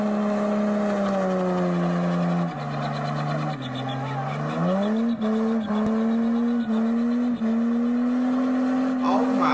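Car engine held at high revs through a burnout, with the tyre spinning. Its pitch steps down about two and a half seconds in, climbs back a couple of seconds later and then holds, with brief dips in revs.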